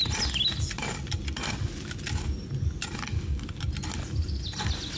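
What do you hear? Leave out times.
A songbird singing three bursts of quick high chirping notes, over frequent light clicks and knocks.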